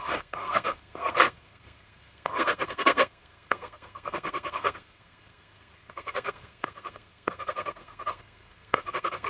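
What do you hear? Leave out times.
Gel pen tip scratching on drawing paper in short strokes and dabs.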